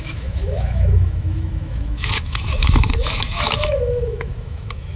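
Plastic packet planter crinkling and rustling as a hand presses into it, with a cluster of sharp crackles in the middle. A low rumble of handling noise sits underneath.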